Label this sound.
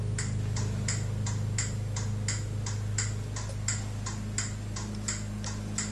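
flasher relay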